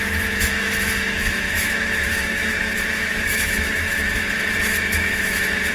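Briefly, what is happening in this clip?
Yamaha snowmobile engine running at a steady cruising speed, with an uneven wind rumble on the microphone.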